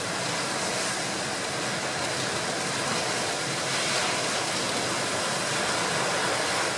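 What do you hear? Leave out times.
Storm surf and gale wind on the shore, heard as a steady, even roar with no separate wave crashes standing out.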